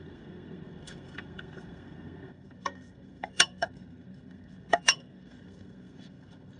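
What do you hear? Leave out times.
Scattered light metal clicks and clinks of parts being handled over a steady low hum.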